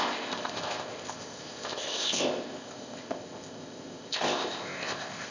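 Marunaka GT Slider super surfacer, a stationary-knife planer with a feed belt, slicing a shaving off a board. Several brief hissing swishes, each fading quickly, over the running feed belt.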